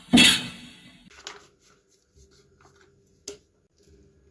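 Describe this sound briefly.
A ceramic plate set down on a countertop.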